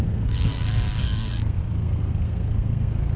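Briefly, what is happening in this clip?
Boat motor running steadily at trolling speed, a low hum.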